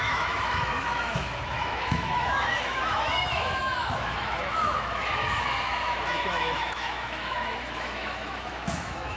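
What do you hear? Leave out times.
Indoor volleyball rally in a large gym: the ball thudding off hands and arms, with players calling out and spectators talking and shouting.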